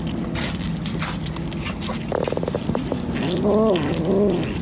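A kitten chewing raw fish, with scattered wet clicking bites and a quick run of crunches about two and a half seconds in. About three and a half seconds in come two low cat calls, each rising then falling in pitch, the second shorter.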